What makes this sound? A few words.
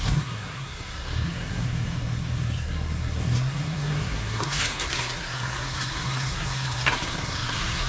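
4WD engine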